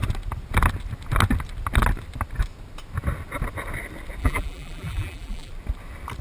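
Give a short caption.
Irregular thumps and rustles from a body-worn camera jostling as its wearer walks across sand.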